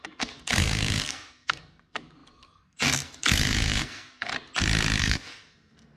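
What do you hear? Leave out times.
Milwaukee M12 cordless impact wrench hammering bolts down in about seven short bursts, with brief pauses and clicks between them. It is tightening the bolts of the cover plate on a combine's reverser gearbox.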